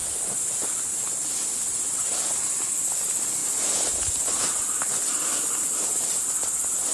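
Steady high-pitched chirring of insects in summer vegetation, with the rustle and footsteps of someone wading through tall undergrowth.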